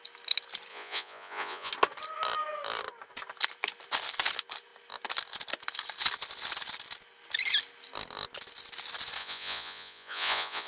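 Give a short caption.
Irregular crinkling, rustling and clicking of smoothie ingredients being handled: a plastic bag of frozen fruit and items knocked into a blender jar.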